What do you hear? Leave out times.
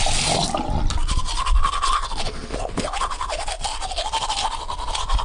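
Water running steadily, with a couple of knocks.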